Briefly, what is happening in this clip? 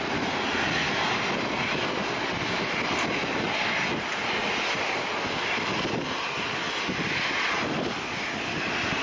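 Jet engines of an Airbus A320-family airliner at takeoff power, running steadily as it rolls down the runway and climbs out.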